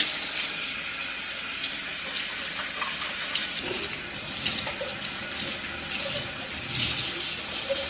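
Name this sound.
water tap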